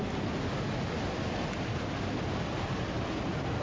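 A loud, steady rushing noise with no distinct events.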